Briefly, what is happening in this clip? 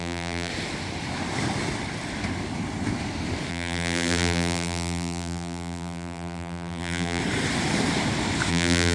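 Sea surf breaking and washing up a sandy beach.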